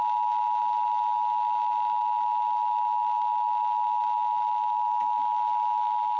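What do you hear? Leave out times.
Emergency Alert System test tones played through a small portable radio's speaker.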